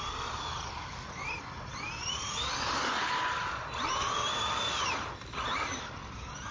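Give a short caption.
Redcat Camo TT Pro RC truck's brushless motor whining, its pitch sweeping up and down over and over as it accelerates and slows, over the hiss of its tyres spraying through standing water.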